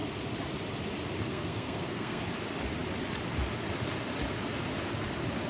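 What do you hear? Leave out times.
Steady rushing of flowing stream water, an even noise that holds level throughout.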